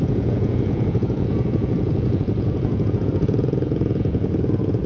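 Several motorcycle engines idling together at a standstill, a steady low rumble with a rapid, uneven pulse.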